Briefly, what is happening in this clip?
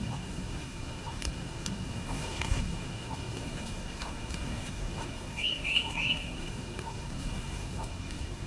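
Short high chirping calls from a bird or small animal.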